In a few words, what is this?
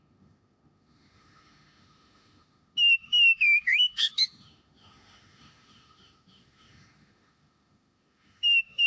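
magpie-robin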